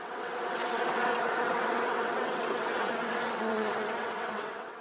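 Bees buzzing: a steady, even hum that swells in at the start and fades out just before the end.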